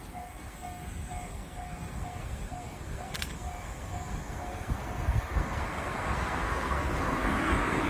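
JNR Class DE10 diesel-hydraulic locomotive hauling a rake of 12-series coaches, approaching: its V12 diesel engine and the train's running noise grow steadily louder from about halfway through. A low rumble of wind sits under it throughout.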